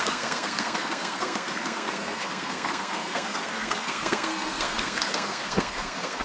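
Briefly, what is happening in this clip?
Steady rushing hiss of water flowing down a narrow concrete irrigation channel, with a few faint ticks over it.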